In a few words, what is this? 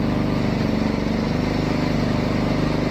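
mower engine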